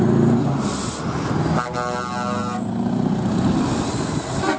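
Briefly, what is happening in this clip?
Heavy trucks with open exhaust pipes pulling away one after another, their diesel engines running loud. Several air-horn blasts sound over them.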